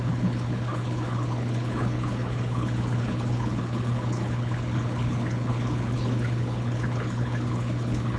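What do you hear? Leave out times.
Reef aquarium's circulation running: water trickling and pouring steadily over a constant low hum.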